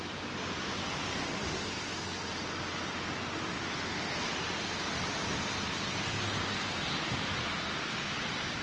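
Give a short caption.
Road traffic on a busy multi-lane boulevard: a steady hiss of tyres and engines from passing cars.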